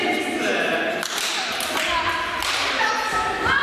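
A young woman's voice in held, pitched notes, close to singing, with a rising slide near the end. About three sharp taps sound through it.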